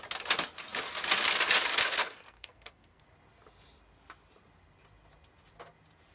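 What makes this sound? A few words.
masking paper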